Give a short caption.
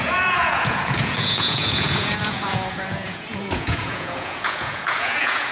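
Basketball game in a gymnasium: a ball bouncing on the hardwood court among the indistinct voices of players and spectators, all echoing in the large hall.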